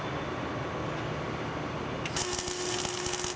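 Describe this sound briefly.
Electric arc welding of a steel correction weight onto a forestry mulcher's rotor drum, to balance the rotor. It comes in several bursts of arc.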